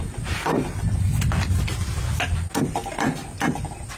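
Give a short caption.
Knife and cleaver work on raw food: a run of sharp clicks and scrapes throughout.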